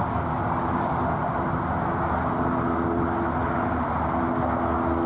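Steady background drone: an even rushing noise with a low, constant hum under it, like distant traffic or machinery, with no distinct events.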